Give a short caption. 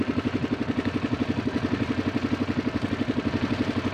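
Small engine of a motorized outrigger fishing boat running steadily with a fast, even putter.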